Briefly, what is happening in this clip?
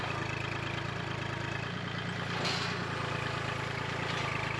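Kubota compact tractor's diesel engine running steadily close up, with several sharp knocks as the loader works.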